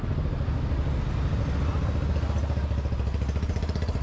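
A BMW motorcycle's engine idling steadily with an even low pulsing, the bike stopped in traffic among other idling scooters and cars.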